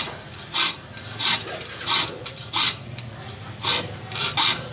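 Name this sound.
saw file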